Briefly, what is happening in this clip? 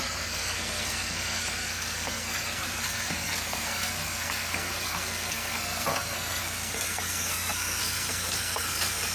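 Automatic push-pull cap assembly machine running: a steady hum from its vibratory bowl feeders under a hissing rattle of plastic caps, with scattered light clicks from the assembly mechanism.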